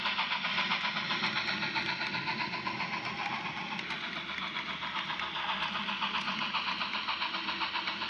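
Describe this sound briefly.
HO-scale model steam locomotive's sound running as it pulls away with a train.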